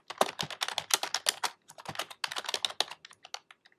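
Typing on a computer keyboard: a quick run of keystrokes entering a short line of text, with a brief pause about halfway through.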